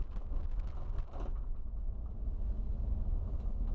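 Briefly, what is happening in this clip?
Inside a regional coach's cab on the road: a steady low engine and road rumble whose engine note shifts in pitch, with a scattering of creaks and rattles from the bodywork and fittings.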